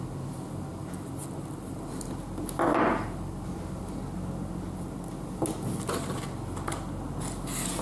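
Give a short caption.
Handling noises of small parts on a wooden table: light clicks, taps and rubs as a cylindrical battery and thin wires are handled.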